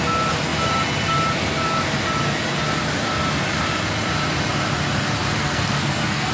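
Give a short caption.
Sawmill saw running and cutting through timber as logs and slabs are pushed through it.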